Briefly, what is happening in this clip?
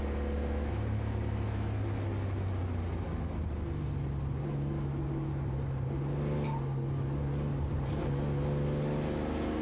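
Opel Commodore A's straight-six engine driven hard on a track.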